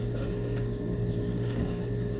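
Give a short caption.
A steady low electrical hum, with a few faint ticks and clicks scattered through.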